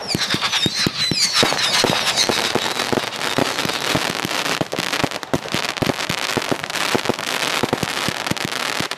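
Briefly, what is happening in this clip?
A multi-shot firework cake (barrage box) firing: a rapid, irregular string of sharp launch pops and bursting bangs, with fizzing crackle between the shots.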